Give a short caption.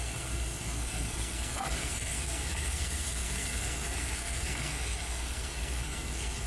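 Steady sizzling of cooked-down seasoning in a metal pot as cooked white beans are added and stirred in with a wooden spoon, with a few sharp knocks of the spoon against the pot.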